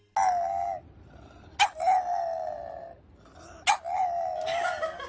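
French bulldog howling: three long, slightly wavering howls. The first starts a little under half a second in, and the next two each begin with a sharp yip.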